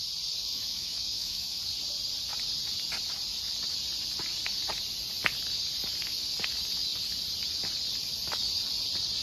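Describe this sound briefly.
A steady, high-pitched chorus of insects in the forest trees.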